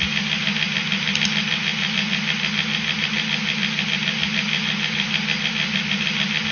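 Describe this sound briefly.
Steady background hum with a faint hiss.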